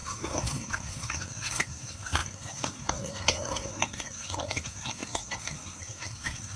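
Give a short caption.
Goldendoodle puppy chewing a raw chicken leg quarter: irregular wet clicks and crunches of teeth on meat and bone.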